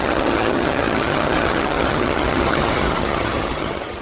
蘭陽溪, 員山鄉中華村 - Stream after Typhoon
Stream after Typhoon, Traffic Sound
Zoom H6 MS+ Rode NT4